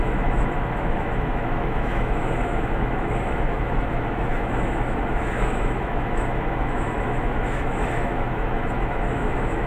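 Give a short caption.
Steady low hum and hiss of background noise, with intermittent faint scratching of a graphite pencil drawing lines on sketch paper.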